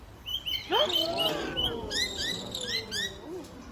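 Birds chirping: a quick run of short high notes, then several rising chirps in a row.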